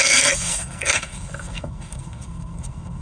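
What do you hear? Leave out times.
Cardstock being slid into place on a paper trimmer.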